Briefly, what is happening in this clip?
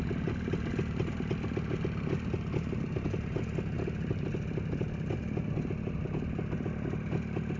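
ČZ 350 Typ 472.6 motorcycle's two-stroke twin-cylinder engine idling steadily, with a rapid even exhaust pulse.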